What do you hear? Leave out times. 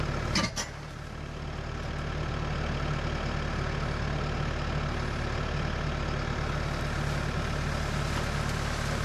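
Case IH tractor engine running steadily.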